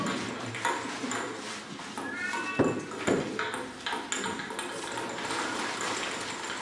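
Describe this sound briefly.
Plastic sheeting of a moving puppet costume crinkling and crackling.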